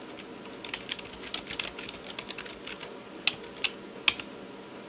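Typing on a computer keyboard: a quick run of keystrokes for about two seconds, then three louder, separate key presses.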